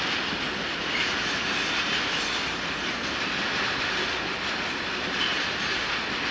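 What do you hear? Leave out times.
A long freight train of open goods wagons rolling past: a steady noise of steel wheels on rail, with scattered clicks over the rail joints.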